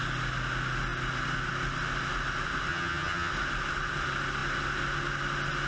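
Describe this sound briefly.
Spec Racer Ford's four-cylinder engine at racing speed, heard onboard.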